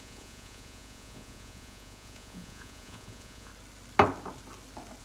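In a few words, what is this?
frying food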